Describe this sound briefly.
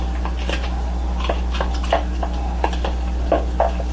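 A fork mashing and folding soft potato filling in a mixing bowl, with irregular light clicks and taps of the fork against the bowl, over a steady low hum.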